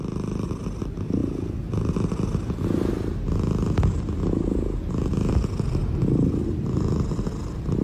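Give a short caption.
Tabby cat purring steadily while being stroked.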